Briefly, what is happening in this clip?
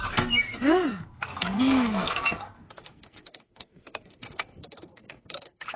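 Hand-tool work on a jacked-up wheel.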